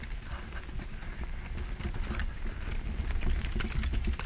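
Mountain bike rattling down a rocky dirt singletrack: tyres crunching over stones, with a steady low rumble and a rapid, irregular clatter of clicks and knocks from the bike.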